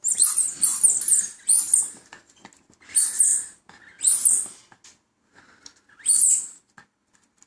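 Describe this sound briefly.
Black-and-tan puppy playing tug with a green toy, growling in short bursts between irregular scratchy chewing and scuffling noises.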